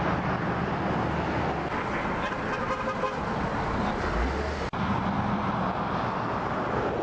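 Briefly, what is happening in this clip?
Road traffic passing: the steady noise of cars and trucks going by.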